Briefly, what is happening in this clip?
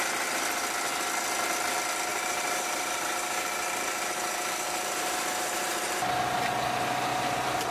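Steady roar of turbine machinery on a jet bomber's flight line, with high-pitched whines over the roar.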